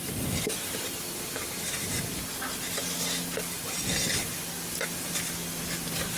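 Fingers handling and knotting embroidery floss against a wooden clipboard: faint rubbing and scraping with a few light clicks, the sharpest about three-quarters of half a second in.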